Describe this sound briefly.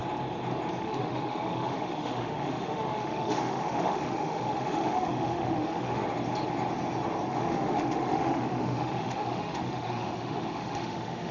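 Dubai Metro train running along an elevated track, heard from inside the car: a steady rumble of wheels on rails with a faint steady whine.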